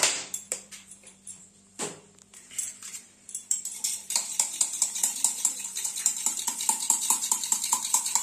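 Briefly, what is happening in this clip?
Wire balloon whisk beating eggs in a stainless steel tumbler: a fast, even clatter of the wires striking the metal sides.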